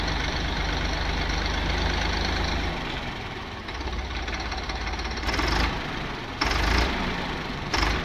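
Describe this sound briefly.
Swaraj 963 FE tractor's diesel engine idling steadily.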